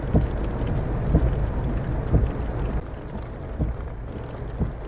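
Heavy rain pouring down on a flooded street: a steady hiss with a low rumble, and soft thumps about once a second. It gets a little quieter about three seconds in.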